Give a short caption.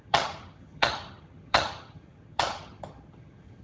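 Percussive shoulder massage.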